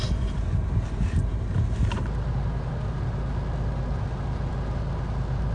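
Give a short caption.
Low, steady rumble of a car's cabin heard from the passenger seat.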